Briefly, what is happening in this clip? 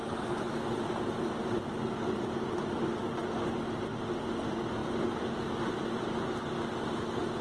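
A vehicle engine humming steadily under a constant wash of rain and moving floodwater, heard from inside the vehicle.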